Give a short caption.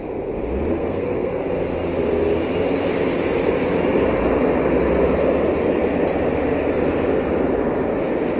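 Road traffic on a city street.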